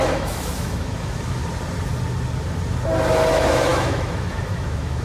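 Train horn sounding a chord of steady tones: one blast fades out just at the start and another lasts about a second roughly three seconds in. Both are heard from inside a moving car, over steady road and engine rumble.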